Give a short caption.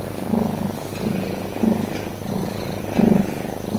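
Domestic cat purring steadily as it is petted.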